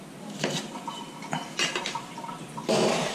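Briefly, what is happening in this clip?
Chef's knife cutting lemons on a plastic cutting board.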